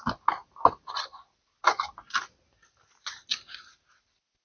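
Paper banknotes being handled and swapped, giving faint crinkling rustles in three short bursts.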